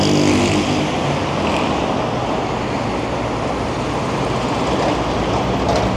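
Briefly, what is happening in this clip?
City street traffic: a steady hum of cars and engines running at low speed.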